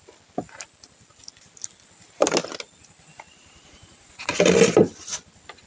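A few short wooden knocks and handling rustles from a bamboo fishing pole and line being handled in a small boat. They come in two brief clusters, the louder one about two-thirds of the way through, with quiet between.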